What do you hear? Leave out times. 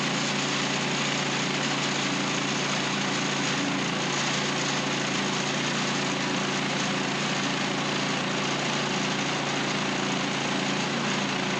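Woodland Mills HM130 Max sawmill's petrol engine running steadily.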